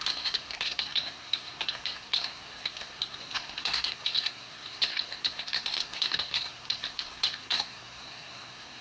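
Computer keyboard typing: quick runs of keystroke clicks that stop about seven seconds in, leaving a faint steady low hum.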